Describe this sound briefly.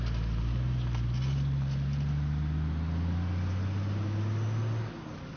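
Toyota LandCruiser Troop Carrier's engine pulling away.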